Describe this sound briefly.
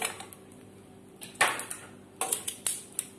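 Scored chestnuts crackling and popping as they roast on a hot metal plate over an electric stove burner.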